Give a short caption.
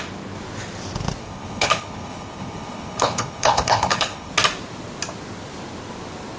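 Keys clicking on a breadbin Commodore 64 keyboard as the file lists are stepped through: irregular single presses, with a few short quick runs of presses.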